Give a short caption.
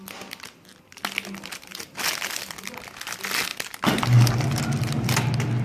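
Clear plastic wrapping crinkling as a wrapped camera case is handled and unwrapped, in irregular crackles.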